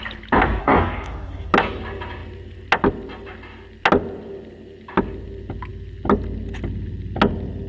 Corfu, Greece - Οur trip to Vidos Island
Recording of a piece made with a hydrophone in an old aqueduct by: Kostas, Mihalis, Eleni, Konstantina and Alex. 26/7/2022